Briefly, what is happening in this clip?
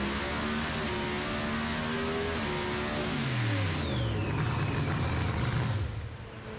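Supercharged drag-race engine making a full-throttle pull on a hub dyno.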